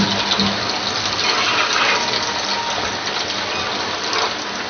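Chicken samosas deep-frying in hot oil: a steady bubbling sizzle with fine crackling.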